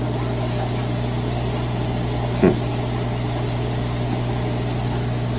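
Aquarium pump running with a steady low hum and an even hiss. A single short, sharp sound stands out about two and a half seconds in.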